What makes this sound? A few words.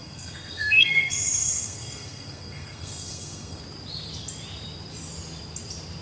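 bird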